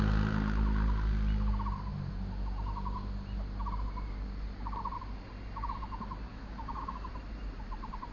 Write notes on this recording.
Beside the fruit farmland, A variety of birds call, Chicken cry, stream, Traffic sound